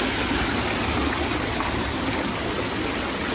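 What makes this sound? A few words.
water cascade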